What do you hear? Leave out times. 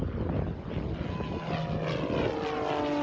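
Edge 540 aerobatic plane's propeller and six-cylinder piston engine flying past at power.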